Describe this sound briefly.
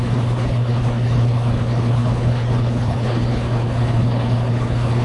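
Cessna 182's single piston engine and propeller running steadily in flight, a constant low drone heard inside the cabin.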